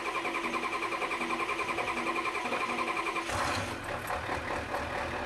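Starter cranking a 1991 Ford F-250's 7.3-litre IDI V8 diesel with an even, rhythmic churn until the engine catches about three and a half seconds in and runs. It is a slow, hard start after sitting overnight, several seconds of cranking where it used to fire at the first click, which the owner puts down to the waste motor oil in its fuel.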